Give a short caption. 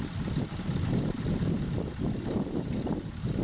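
John Deere 1030's three-cylinder diesel tractor engine idling steadily.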